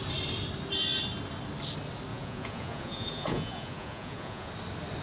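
Steady background road traffic noise, with a few short high squeaks in the first second and a half and one sharp knock about three and a half seconds in.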